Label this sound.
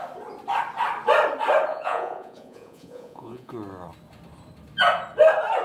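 dog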